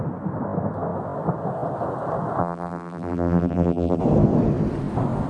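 Wind buffeting an action camera's microphone: a loud, rough rumble that starts suddenly just after the start and grows a little stronger about three seconds in.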